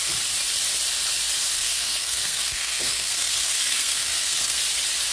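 Chicken breast pieces sizzling in hot oil in a nonstick frying pan, a steady frying hiss, with a couple of soft knocks from the utensil as they are stirred.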